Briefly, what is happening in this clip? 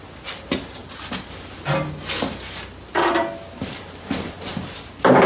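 Irregular metal clunks and rattles from an engine hoist's chain and a diesel engine being worked loose from its mounts and bell housing.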